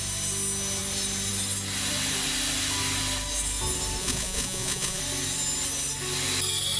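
Portable table saw running and cutting through a laminate flooring plank, a steady dense whir of blade in material, easing off near the end as the cut finishes.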